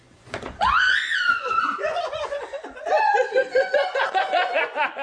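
A person's voice shrieks, rising in pitch, about a second in, then breaks into rapid, pulsing laughter.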